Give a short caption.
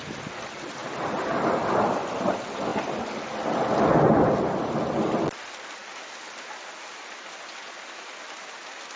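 Steady rain with thunder.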